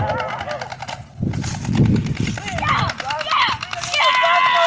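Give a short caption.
Young voices shouting and yelling without clear words.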